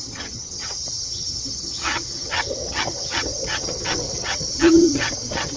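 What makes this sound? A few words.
knife scraping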